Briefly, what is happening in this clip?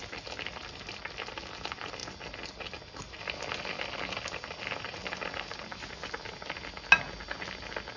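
Pork ribs and onions simmering in liquid in a frying pan: a steady bubbling with fine crackling pops.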